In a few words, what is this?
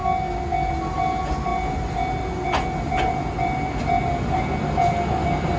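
level crossing bell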